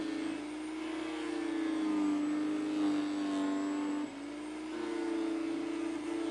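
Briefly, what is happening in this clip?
Powersmart PS10 electric chipper shredder running.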